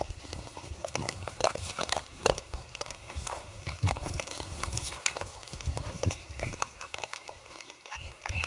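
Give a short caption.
Rhesus macaques foraging grain on a rock: many small irregular clicks and scratches of hands and seeds on gritty stone.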